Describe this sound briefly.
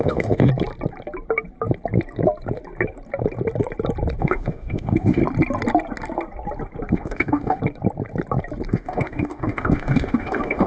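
Muffled rush and crackle of river water heard underwater through a GoPro housing.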